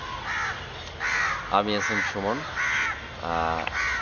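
Crows cawing outdoors, several short harsh caws spaced through the few seconds, with a man's voice in between.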